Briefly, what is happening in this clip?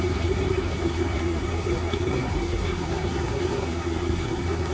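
HVAC vacuum pump running steadily as it evacuates the refrigerant circuit, a constant drone with a steady hum.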